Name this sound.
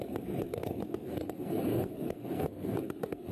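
fireworks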